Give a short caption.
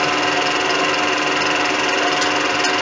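Home-movie film projector running with a steady mechanical whir and clatter.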